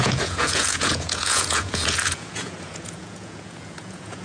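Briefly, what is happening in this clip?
Slime squeezed and pressed by hand, giving dense runs of crackles and pops in bursts; in the later part it is floam packed with foam beads, crackling as it is kneaded.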